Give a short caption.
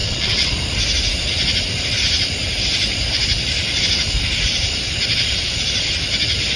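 Night insects chirping in a steady, pulsing chorus, over a faint low rumble.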